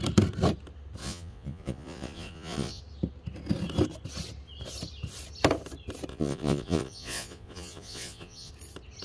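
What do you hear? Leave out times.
Utility knife blade scraping and cutting along a crack in a hollow-core door's thin painted skin, in irregular strokes and clicks, cleaning out the crack before it is filled with body filler.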